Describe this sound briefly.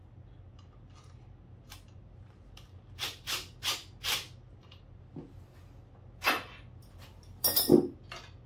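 Cordless drill-driver on a long extension bar unfastening bolts on a scooter engine, run in short trigger bursts.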